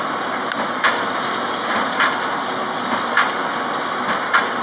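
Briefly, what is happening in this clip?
Tractor and Claas Quadrant large square baler working straw.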